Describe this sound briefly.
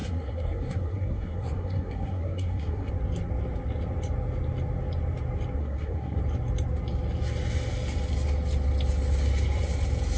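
Steady low rumble of an idling diesel truck engine heard inside a semi-truck's cab.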